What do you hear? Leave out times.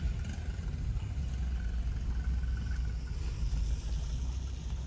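Steady low rumble of a car's engine and tyres heard from inside the cabin as it drives through a flooded road.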